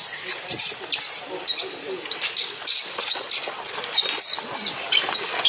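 Young macaque screaming in a rapid string of shrill squeals and screeches, several a second, the distress calls of a juvenile being grabbed by another monkey.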